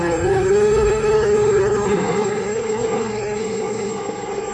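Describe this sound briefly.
Hobby King FPV260 quadcopter's brushless motors and propellers in flight, heard from its onboard camera.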